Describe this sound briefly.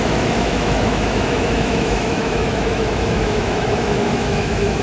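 Seoul Line 4 electric subway train passing through the station without stopping: steady rumble of wheels on rail.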